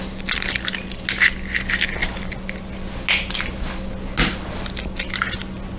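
Two eggs being cracked and opened into a stainless steel mixing bowl: sharp taps of shell, the loudest at the start and about three and four seconds in, with crackling of shell being pulled apart between them.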